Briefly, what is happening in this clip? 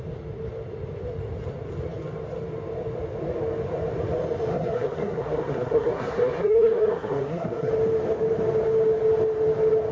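Queensland Rail electric trains, an older ICE and a newer SMU 260, approaching and running in along the platform. The rumble grows steadily louder.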